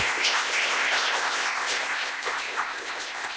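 Audience applauding, a dense crowd of clapping that thins out and grows quieter over the last two seconds. Two brief low thuds sound just after the start.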